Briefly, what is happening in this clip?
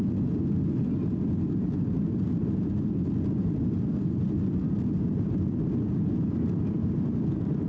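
Steady cabin roar inside a Boeing 737-800 in flight, the low rumble of airflow and its CFM56-7B turbofan engines heard from a window seat, unchanging throughout.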